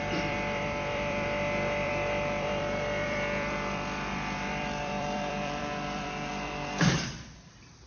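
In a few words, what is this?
vacuum pump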